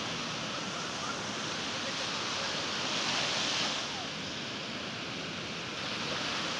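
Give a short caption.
Ocean surf: small waves breaking and washing up the shore as a constant rushing noise, with a louder hissing swell as each breaker comes in, several times over.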